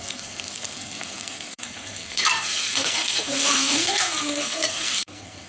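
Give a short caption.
Food sizzling as it fries in a pan while a spoon or spatula stirs it, scraping against the pan with frequent short scrapes and clinks.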